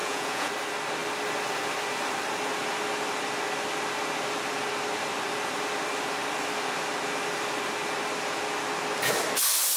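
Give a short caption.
Cold Jet dry ice blaster running, a loud steady hiss of compressed air and dry ice blast.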